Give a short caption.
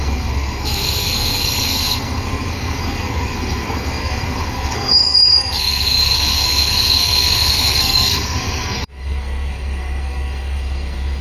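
Red diesel railcar train running into the platform and standing with its engine running, a steady low rumble that grows louder as it comes close, with several short hisses from its brakes.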